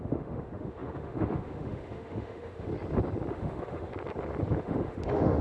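Passenger train running at speed, heard from an open coach doorway: a continuous rush of wind buffeting the microphone over the rumble of the wheels on the track.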